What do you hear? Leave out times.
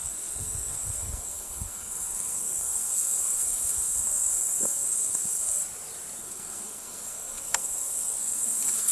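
Insect trilling in a continuous high-pitched buzz that stops and starts in long stretches.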